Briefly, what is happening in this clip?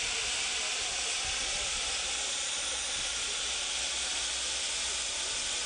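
Steam traction engine standing in steam.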